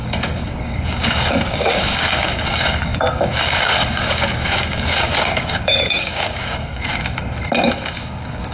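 Paper rustling, with light taps and clinks of small objects on a desk. The sharpest clink, about seven and a half seconds in, is a porcelain cup being handled.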